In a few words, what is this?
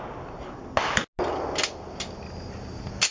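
pistol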